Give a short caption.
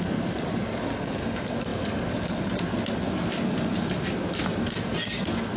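Wood fire crackling in a steel drum.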